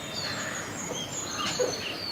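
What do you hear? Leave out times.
Wild birds singing faintly.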